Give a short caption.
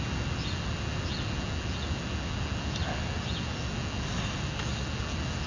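Outdoor ambience.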